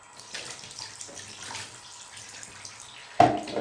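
Water poured from a cup over a beagle puppy in a bathtub, splashing and trickling onto its coat and the tub floor. A sudden loud thump near the end.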